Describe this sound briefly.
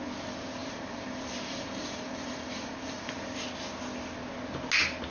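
Soft, faint swishes of a hairbrush drawn through wet curly hair coated with leave-in conditioner, over a steady low hum.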